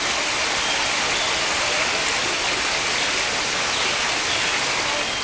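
Steady rush of running water, fading in at the start and easing off near the end.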